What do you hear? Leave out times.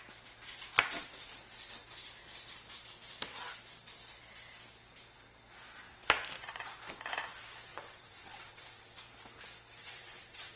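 A kitchen knife slicing raw sweet potato into thin strips, with small clicks and soft handling of the pieces.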